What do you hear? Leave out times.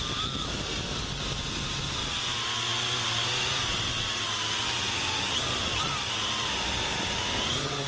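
Quadcopter drone's electric motors and propellers, heard close up from the drone's own camera: a loud, steady buzzing whine whose pitch wavers up and down as the motors change speed while it manoeuvres.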